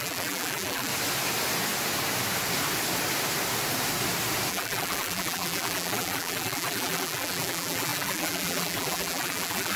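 Water pouring down the rock inside a flooded mine tunnel and running over its stony floor: a steady rushing noise.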